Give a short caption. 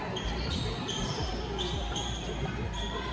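Basketball being dribbled on a hardwood gym floor while sneakers squeak in short, high chirps, under the echoing chatter and calls of players and spectators in the gym.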